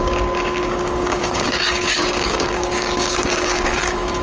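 Aluminium foil being peeled and crinkled off a grilled bread dumpling roll: a run of irregular rustling crackles that stops about four seconds in.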